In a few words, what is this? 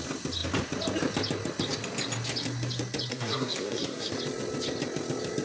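car trunk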